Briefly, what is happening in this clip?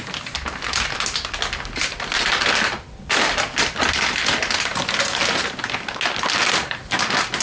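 Clear plastic bag crinkling and rustling as a microscope is lifted out of its cardboard box and unwrapped.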